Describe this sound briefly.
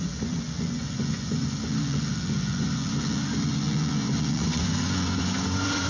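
Suzuki SJ410's four-cylinder engine running under load as the 4x4 crawls over rough dirt.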